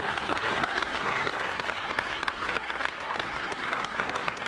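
Audience applause: many hands clapping steadily at the close of a talk.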